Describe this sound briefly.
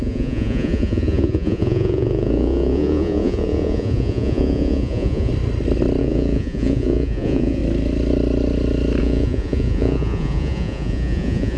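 Off-road trail motorcycle engine running, its revs rising and falling over and over with the throttle, with some clattering knocks from the bike over rough ground.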